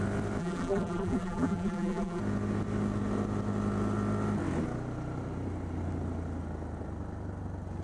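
2012 KTM 690 Duke's single-cylinder engine held at steady high revs under load. A little over four seconds in, the revs drop and the engine settles to a lower, quieter note.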